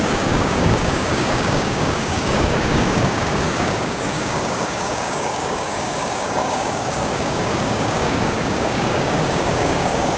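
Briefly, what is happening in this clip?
Plasma torch cutting half-inch AR500 steel plate, a steady hiss of the arc and its air jet that keeps on without a break.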